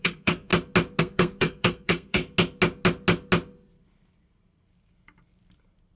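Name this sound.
hammer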